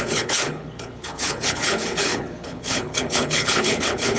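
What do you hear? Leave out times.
Hand file scraping across the steel teeth of a Wood-Mizer LT15 bandsaw blade, sharpening them.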